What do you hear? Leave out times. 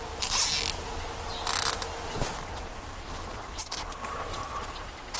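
Nylon zip ties being ratcheted tight around spark plug wires.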